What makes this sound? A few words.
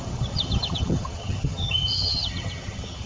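bird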